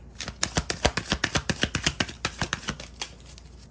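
A tarot deck being shuffled by hand: a rapid run of card clicks and flicks, many a second, stopping about three seconds in.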